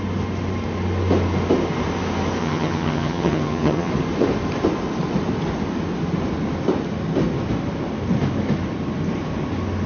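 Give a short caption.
Class 150 Sprinter diesel multiple unit moving slowly through the station.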